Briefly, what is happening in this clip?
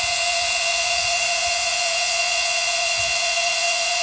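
Vevor 1/10 HP 115 V water transfer pump running with a steady electric whine under load, with water from the hose spraying onto grass.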